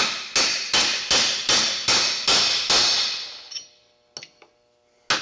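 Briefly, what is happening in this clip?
A hammer strikes a punch to drive wheel studs into an aluminum leveling-kit spacer.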